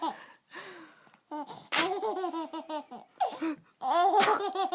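Baby laughing in repeated bouts of quick, rhythmic giggles, with short breaths between the bouts.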